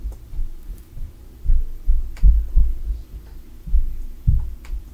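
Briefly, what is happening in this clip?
Heavy, dull thuds of stomping and running from a neighbouring unit, carried through the floor and walls.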